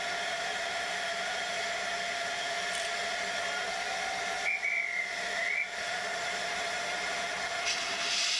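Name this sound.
steam locomotive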